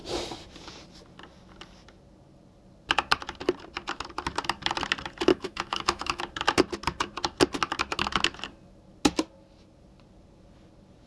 Recorded with my phone (op5t). Used the sound for my own video uploading in case it can be to use for someone out there. Typing speed around 70-80 wpm if I had to guess.
Keyboard is a Corsair K70 (2016 edition).